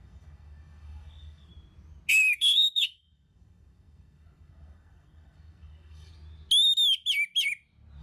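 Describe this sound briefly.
Orange-headed thrush (anis merah) singing loud, clear whistled phrases of quick repeated rising-and-falling notes.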